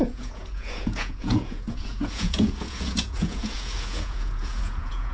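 Cardboard box and plastic packing rustling and crinkling, with scattered light clicks and knocks, as a new wheel is unpacked from its box.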